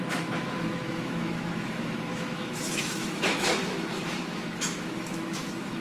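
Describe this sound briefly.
Steady hum of commercial kitchen equipment.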